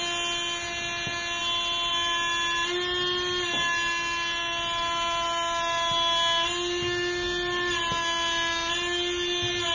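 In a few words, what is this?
water pump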